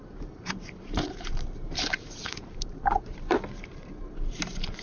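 Trading cards and foil pack wrappers being handled on a tabletop by gloved hands: soft rustles and scattered light clicks, with one sharper tap about three and a half seconds in.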